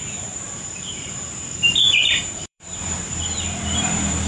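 Small bird chirping in short calls, loudest around two seconds in, over a faint steady high whine. The sound cuts out for a moment near three seconds.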